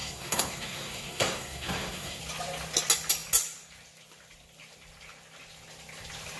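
Sharp clinks and knocks of a ceramic dinner plate and cutlery: single ones about a half and one and a half seconds in, then four in quick succession about three seconds in, over a faint steady hum.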